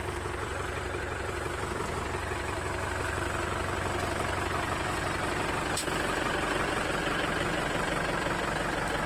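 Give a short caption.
Tata 407 diesel engine idling steadily.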